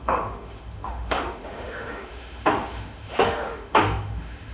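A black flat spatula scraping and knocking against a non-stick kadai as sugar is stirred into thick wheat-flour halwa. There are about half a dozen sharp strokes a second or so apart.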